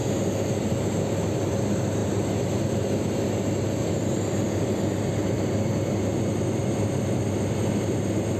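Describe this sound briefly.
Aircraft cabin noise in flight: the steady, unbroken drone of the engines and airflow heard from inside the cabin, with a faint constant hum.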